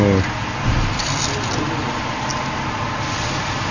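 A brief voiced sound, a short word or hum, right at the start, followed by faint steady background noise with a low hum.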